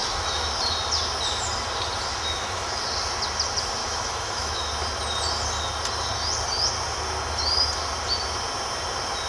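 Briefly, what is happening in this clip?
Woodland songbirds chirping and singing over a steady low rumble of background noise.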